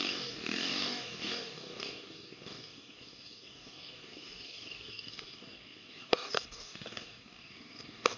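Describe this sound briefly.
Off-road dirt bike engine running and revving.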